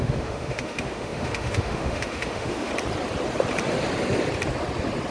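Sea surf washing up on a sand beach, with wind on the microphone, and faint sharp ticks every half second or so.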